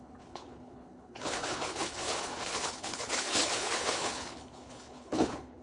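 Paper packaging rustling and crinkling for a few seconds as shoes are unpacked from their box, then a single thump near the end.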